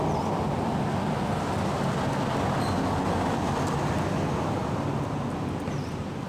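Low, steady rumble of a motor vehicle passing, slowly fading away.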